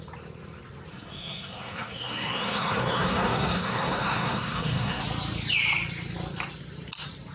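Outdoor ambience under trees: a broad rushing noise swells up over a few seconds and fades, then a short high squeak and a sharp click near the end.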